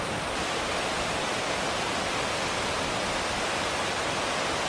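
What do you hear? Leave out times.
A fast mountain stream rushing over rocks.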